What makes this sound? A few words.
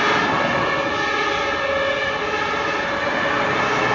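siren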